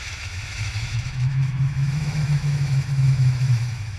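Wind buffeting an action camera's microphone at skiing speed, a low rumble that grows louder about a second in, over the hiss of skis carving groomed snow.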